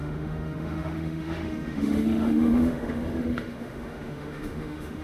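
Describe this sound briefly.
Dirt bike engine running under throttle, its pitch shifting as the rider works it through the terrain.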